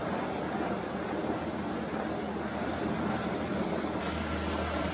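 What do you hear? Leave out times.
Black Hawk helicopter's main and tail rotors and twin turbine engines running, loud and steady.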